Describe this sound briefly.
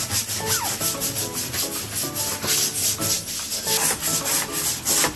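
Asian small-clawed otter giving several short, high squeaky chirps over a continuous scratchy rubbing sound.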